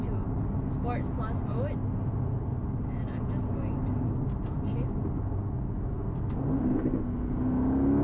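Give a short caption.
Aston Martin DB11's 4.0-litre twin-turbo V8 heard from inside the cabin, running steadily at cruise.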